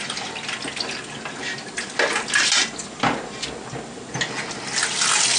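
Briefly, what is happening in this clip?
Kitchen tap running into a steel bowl of soaked split soybeans in a stainless steel sink, with hands swishing and rubbing the beans through the water to wash them.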